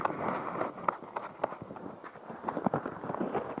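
Irregular soft thumps and crunches in snow as a freshly landed brook trout flops about on the snow-covered ice and is grabbed by hand.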